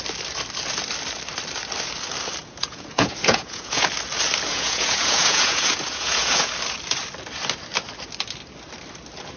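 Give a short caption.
Thin plastic wrapping around a potted fern being cut with scissors and peeled off, crinkling and tearing in irregular bursts.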